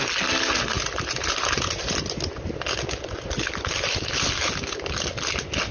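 Foil blind-bag wrapper crinkling as hands pull it apart and unwrap it, a dense run of sharp crackles.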